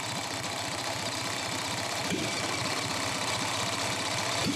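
A gasoline engine converted to run on diesel fuel turning over on its starter, chugging steadily and trying to catch. It grows slightly louder.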